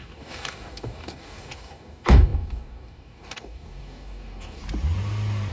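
Toyota Corolla's four-cylinder petrol engine revved in Park: the engine note climbs about five seconds in and holds at around 2,000 rpm. A single sharp thump sounds a couple of seconds in.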